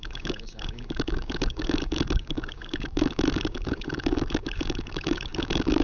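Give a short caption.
Bicycle rattling and knocking as it is ridden over a rough dirt trail, with many irregular sharp knocks.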